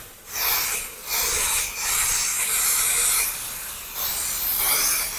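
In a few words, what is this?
spray can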